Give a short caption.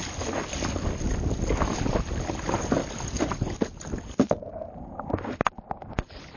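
Water sloshing and splashing against a stand-up paddleboard's nose as it is paddled through chop, with wind rumbling on the camera's microphone.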